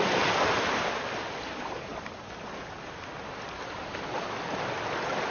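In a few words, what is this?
ocean waves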